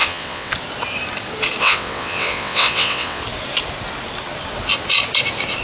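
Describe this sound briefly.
Small dog eating dog food from a metal bowl.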